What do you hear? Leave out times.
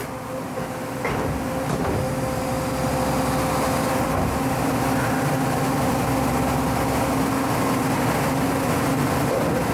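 Toyoda FH60 horizontal machining center changing a tool with its automatic tool changer.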